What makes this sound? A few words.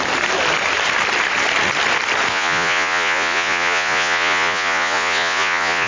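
applause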